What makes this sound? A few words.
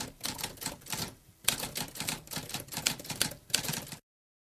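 typewriter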